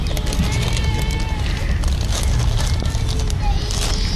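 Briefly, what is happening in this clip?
Outdoor ambience: a steady low rumble of wind on the microphone, with faint distant voices and a few light rustles and clicks.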